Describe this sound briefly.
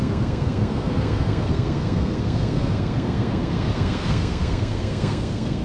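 Ocean waves breaking and washing up the sand, with wind buffeting the microphone as a steady low rumble underneath.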